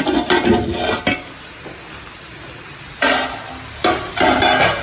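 Fried rice being stirred and turned in a pan with a spatula: a cluster of short clicks and scrapes in the first second or so, then separate louder scraping strokes about three and four seconds in.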